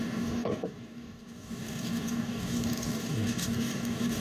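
Packaging being opened by hand: a sharp click with a smaller one right after, less than a second in, then faint rustling. A steady low hum runs underneath.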